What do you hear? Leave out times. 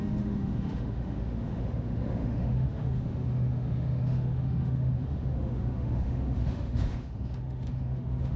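MAN Lion's City G articulated bus with its six-cylinder diesel engine running steadily at a standstill, with a few brief shifts in the engine's tone.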